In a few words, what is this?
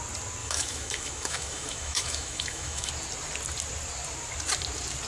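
strainer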